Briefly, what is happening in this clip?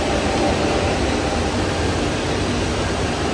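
Steady low rumble of a large store's indoor background noise, with no distinct event standing out.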